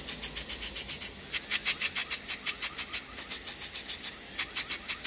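Podiatry micromotor nail drill spinning a flat sanding disc against a fungus-affected toenail. A steady high whine with a rapid rasping pulse, about eight a second, as the disc grinds down the nail surface.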